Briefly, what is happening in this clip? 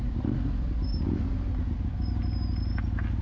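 Aprilia Tuono V2 motorcycle engine running at a steady, even pitch while the bike cruises through a bend, with a rush of noise over it.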